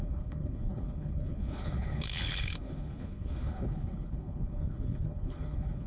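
Fishing reel working under heavy load against a hooked cobia, with a short loud rasp about two and a half seconds in.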